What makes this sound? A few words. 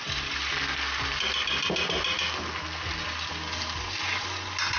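frying egg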